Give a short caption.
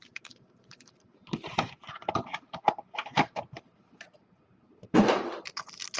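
Trading-card pack wrappers torn open and crinkled by hand, with cards shuffled.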